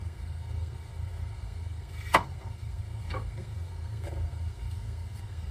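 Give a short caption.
Chef's knife cutting through a green bell pepper and striking a wooden cutting board.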